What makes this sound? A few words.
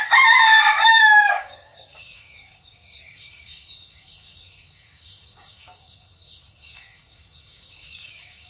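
rooster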